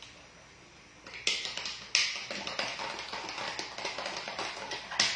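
Light, irregular taps and clicks, several a second, from things being handled on a kitchen counter. They start after about a second of quiet, with louder knocks one and a half seconds in, two seconds in, and near the end.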